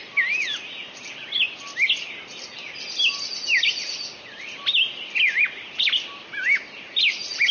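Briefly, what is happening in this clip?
Many small birds chirping, a busy chorus of short, quick calls.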